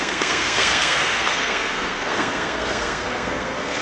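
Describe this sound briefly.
Steady rushing noise of a hockey rink during play.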